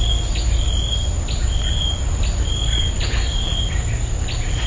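Insects calling in the open: a steady high-pitched buzz, with a short chirping call repeated about once a second.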